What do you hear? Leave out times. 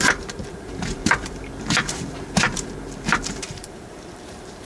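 Kitchen knife cutting kabocha squash and raw pork on a wooden cutting board.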